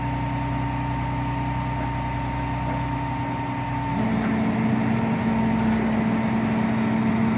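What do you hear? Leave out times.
Grapple trucks' engines running steadily to power their hydraulic booms, a constant hum with a steady whine.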